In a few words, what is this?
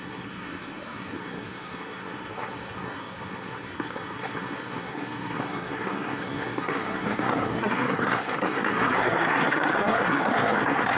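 horse hooves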